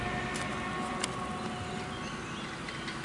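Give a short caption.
Claas Jaguar 970 self-propelled forage harvester running under load, cutting and chopping triticale with its Direct Disc header, heard across the field as a steady engine drone with a held whine.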